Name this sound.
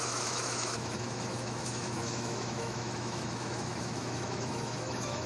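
rain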